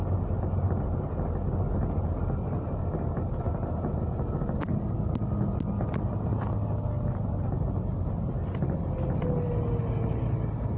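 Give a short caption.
Engine and road rumble of a moving double-decker bus heard from inside the top deck.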